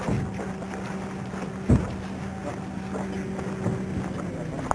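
Outdoor location sound: a steady low hum under wind noise on the microphone, with a single thump about one and a half seconds in and a short click near the end.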